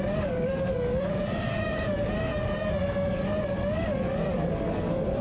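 Brushless motors of an iFlight Nazgul5 five-inch FPV quadcopter whining in flight, the pitch wavering up and down as the throttle changes. Underneath is a steady low rumble of wind on the microphone.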